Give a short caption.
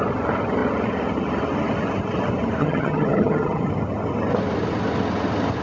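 Propeller-driven fighter plane flying overhead.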